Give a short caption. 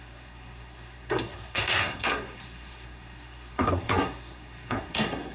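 Kitchen clatter as a wooden cutting board is pulled out from among the dishes by the sink.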